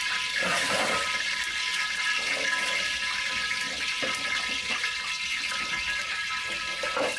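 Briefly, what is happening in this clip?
Open wood fire burning under a pan of oil and kettles.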